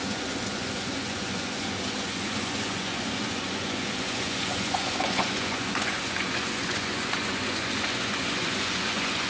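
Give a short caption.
Chicken and vegetable stir-fry sizzling steadily in a hot frying pan while thick stir-fry sauce is poured over it.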